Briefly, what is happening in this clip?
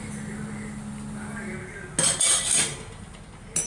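Aluminium pot lid clattering against the pot's rim as it is lifted off and set down, in two bursts of metal clinks.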